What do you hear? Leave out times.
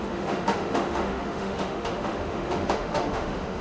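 Wooden toy subway cars rolling along wooden train track, the wheels rumbling with irregular clicks as they pass over the track joints.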